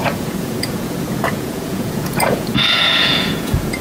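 A drinking glass of milk tea clinks as it is set down about two and a half seconds in, the clink ringing out for about a second; a few faint light ticks of handling come before it.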